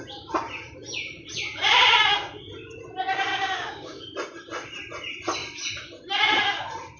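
Four drawn-out, wavering animal calls, roughly two seconds apart, with short high chirps in between.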